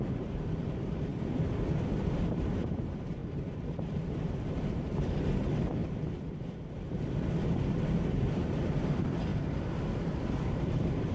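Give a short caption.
A car cruising at motorway speed, heard from inside the cabin: steady tyre and wind noise over a low drone.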